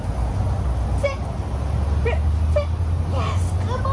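Low rumble of a passing road vehicle, swelling from about half a second in and easing off near the end, with a few brief faint blips over it.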